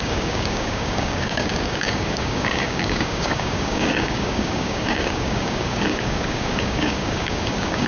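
Close-miked mouth sounds of eating a chocolate Kit Kat: a few crisp snaps of the wafer being bitten, the sharpest about one and a half seconds in, then softer scattered clicks and chewing.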